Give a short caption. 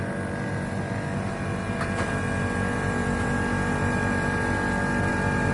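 Hermetic refrigeration compressor running with a steady hum, just started after the cracked copper line was brazed and the system charged with refrigerant through the gauge manifold.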